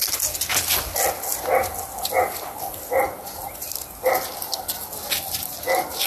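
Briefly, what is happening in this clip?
A dog giving faint, short yips, about six of them spaced irregularly, with a few light clicks and rustles early on.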